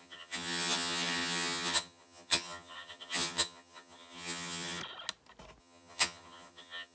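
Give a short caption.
HO scale model diesel locomotive running on its track.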